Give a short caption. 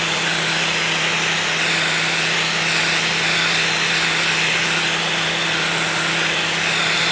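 Industrial heat gun running steadily, its fan blowing a constant rush of hot air onto a leather panel, with a low steady hum underneath.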